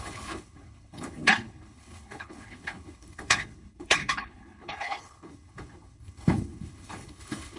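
Several sharp metal clanks, each ringing briefly, as men work levers and bars on a Malkit combine harvester to free its jammed threshing drum.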